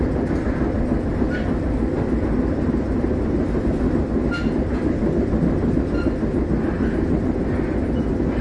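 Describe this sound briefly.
Running noise of a passenger train heard from inside the car: a steady rumble of wheels on rail with regular clicks as the wheels cross rail joints.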